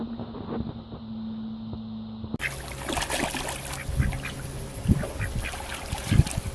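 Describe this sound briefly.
A low steady hum.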